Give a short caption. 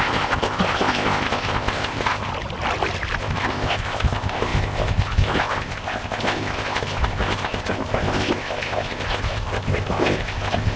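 Water splashing and sloshing around a kayak being paddled, with irregular splashes and swells.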